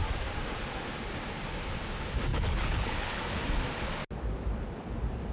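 Steady rushing outdoor noise with low rumbling swells. It cuts off abruptly about four seconds in and resumes as a quieter, duller rush.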